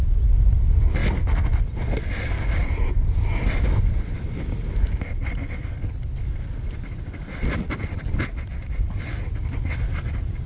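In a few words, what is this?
wind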